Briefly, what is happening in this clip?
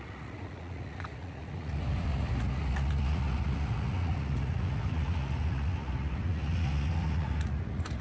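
Road traffic.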